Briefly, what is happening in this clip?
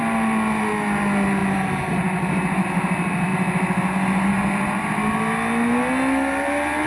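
BMW S1000RR inline-four sport bike engine under load on track, its pitch sagging and climbing as the throttle changes.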